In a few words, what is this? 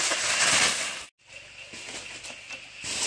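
dry leaves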